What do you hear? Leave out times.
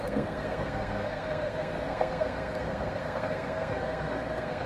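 Steady mechanical hum with a constant mid-pitched tone and a low drone underneath, unchanging throughout; no gull calls stand out.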